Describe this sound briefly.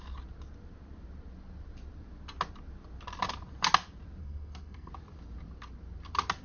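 Lipstick and makeup tubes clicking and clacking against a clear acrylic makeup organizer as they are lifted out and set back, in several short clusters of taps.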